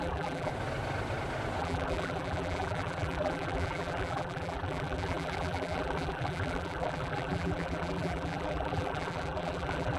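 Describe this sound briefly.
A large engine running steadily, a constant drone with no change in speed.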